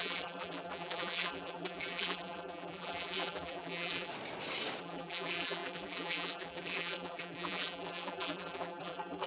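A Surform rasp shaving hard, dry plaster off the back of a face cast, in quick repeated scraping strokes.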